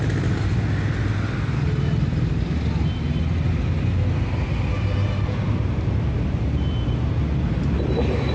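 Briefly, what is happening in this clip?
Steady low rumble of road traffic.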